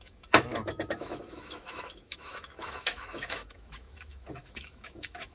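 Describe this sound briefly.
Eating sounds over a meal of crisp-fried fish: scattered small clicks and crunches.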